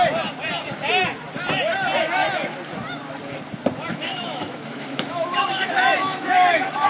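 Several people shouting and calling out across the water, their voices overlapping, in two bursts with a short lull in the middle.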